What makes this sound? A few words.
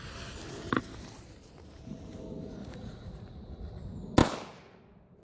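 firecracker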